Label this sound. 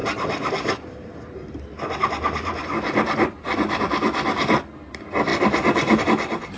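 hand file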